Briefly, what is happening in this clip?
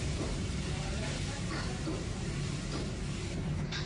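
Stir-fried noodles sizzling in a wok over a gas wok burner, with a steady hiss and low rumble. A metal ladle scrapes and clanks against the wok several times.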